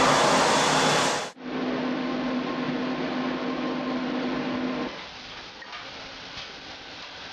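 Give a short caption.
Loud steady rushing of a pan fire under a range hood, with a thin steady high tone.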